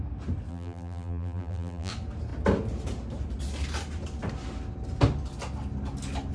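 Cabinet doors and fittings being opened, shut and handled: three sharp knocks, at the very start, about two and a half seconds in and about five seconds in, with lighter clatter between them over a steady low hum.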